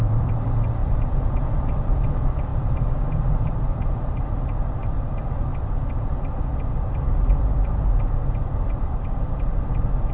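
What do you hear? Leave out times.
Steady low road and engine rumble heard from inside a moving Nissan sedan's cabin.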